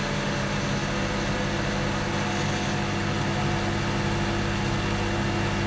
monheim, klappertorstr, fischräucherei - monheim, klappertorstr, fischräucherei, vakuum
bedienung der vakuum maschine zur fischverpackung
soundmap nrw - social ambiences - sound in public spaces - in & outdoor nearfield recordings
klappertorstr, fischräucherei weber